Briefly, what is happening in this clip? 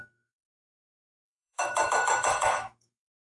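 Glass bowls clinking as a wooden spoon knocks mayonnaise out of a small glass prep bowl into a glass mixing bowl.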